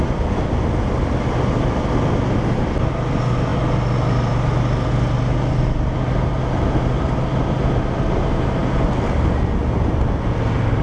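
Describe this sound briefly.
Yamaha TDM 900 parallel-twin engine running steadily under way, heard from on the bike with wind rushing over the microphone.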